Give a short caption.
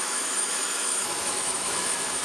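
Steady jet-turbine noise from the Lockheed C-5M Super Galaxy's ground operations.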